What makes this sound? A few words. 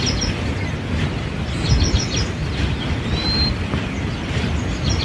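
bird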